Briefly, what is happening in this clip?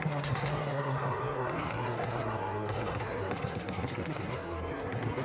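Sustained gunfire from blank-firing rifles and machine guns.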